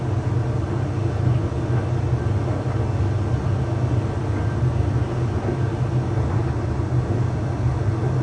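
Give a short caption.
Arçelik 3886KT heat-pump tumble dryer running a Cottons Eco cycle: a steady low hum from its inverter motor and heat pump with the drum turning, and a few faint ticks.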